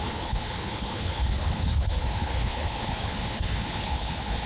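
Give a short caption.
Steady spraying hiss with a few short, soft low thumps scattered through it.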